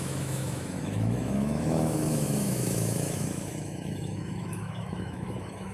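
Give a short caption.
Motorbike engine running steadily while riding in traffic.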